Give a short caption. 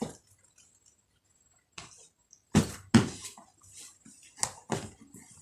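Clothes and a fabric bag rustling and scraping as garments are stuffed in and pressed down by hand, in short irregular bursts.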